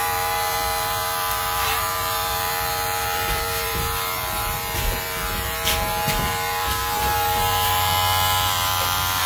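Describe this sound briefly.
Electric hair clipper running with a steady buzzing hum as it tapers short hair.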